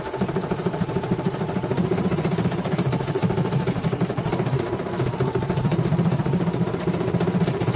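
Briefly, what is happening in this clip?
CNY portable computerized embroidery machine stitching a design: the needle runs in a rapid, steady chatter over the motor's whir.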